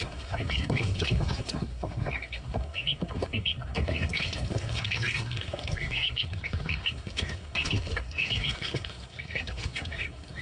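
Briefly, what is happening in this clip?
Eleven-day-old ducklings peeping, a near-continuous run of short high peeps, with scattered sharp clicks of their bills dabbling at the water dish and feeder.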